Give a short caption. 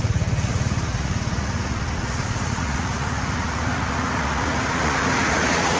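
Motor vehicle engine running.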